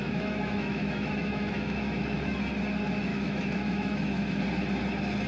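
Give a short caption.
Ponsse Ergo forestry harvester's diesel engine running steadily, heard from inside the cab, with a constant low hum.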